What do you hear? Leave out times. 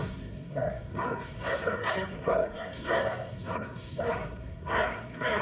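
A dog barking over and over.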